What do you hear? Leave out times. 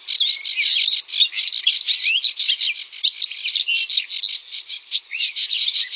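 A dense chorus of small birds chirping and trilling, high-pitched, with rapid pulsed trills throughout.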